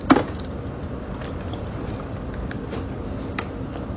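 A sharp click about a third of a second in, then a few faint ticks later on, over a low steady hum.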